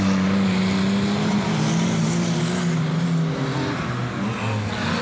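Stockcar engines racing on a dirt track: one loud engine note held fairly steady with slight dips as a car runs past, then several engines revving up and down near the end.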